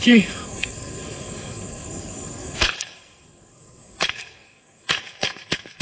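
Hatsan .22-calibre PCP semi-automatic air pistol with a shoulder stock firing: a sharp shot about two and a half seconds in, another a second and a half later, then five quick shots about a third of a second apart near the end. Crickets chirp steadily in the first half.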